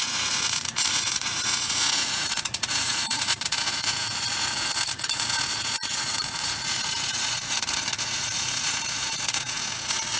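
Electric arc welding on a truck's steel front end: a steady frying crackle and hiss, broken by frequent sharp pops.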